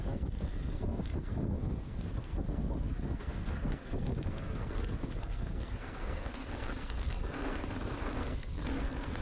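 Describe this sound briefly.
Wind buffeting an action camera's microphone during a fast mountain-bike descent, with the bike rattling and knocking over rough trail throughout.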